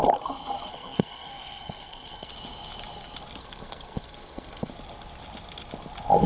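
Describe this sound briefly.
Scuba diver breathing through a regulator underwater.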